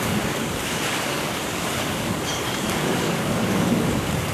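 Steady rain in a thunderstorm, with a low rumble of thunder that swells a little past the middle.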